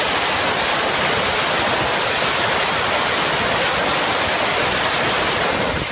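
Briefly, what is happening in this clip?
Portable CNC plasma cutter's torch cutting through metal plate: a loud, steady hiss from the plasma arc and gas jet.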